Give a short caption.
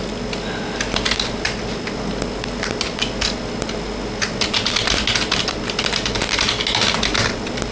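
Computer keyboard typing in short bursts of keystrokes with brief pauses between them, over a faint steady hum.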